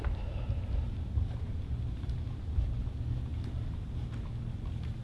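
Low, uneven rumble of handling noise on a handheld camera's microphone as it is carried up a carpeted staircase, with a few faint clicks.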